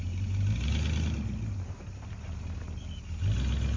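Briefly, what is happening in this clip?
A 4x4's engine working over rough off-road ground.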